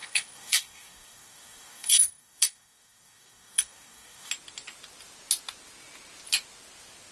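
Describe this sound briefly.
Steel gearbox gears of an Adler MB250 motorcycle engine clinking and clicking as they are handled and slid onto their shafts.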